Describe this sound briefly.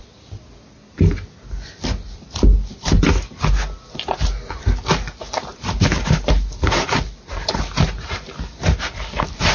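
Dough being kneaded by hand in a plastic bowl.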